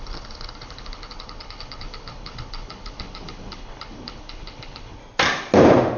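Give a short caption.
A Japanese longbow (yumi) shot: faint rapid clicking and creaking while the bow is drawn and held at full draw.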